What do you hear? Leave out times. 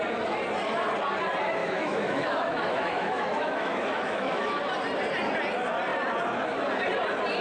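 Crowd chatter: many voices talking over one another in a large, busy hall.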